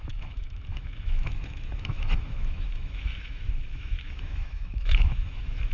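Orange Five mountain bike rolling down a loose gravel trail: tyres crunching over stones and the bike rattling with scattered clicks and knocks, over a constant low rumble of wind on the chest-mounted camera. A louder knock comes about four and a half seconds in.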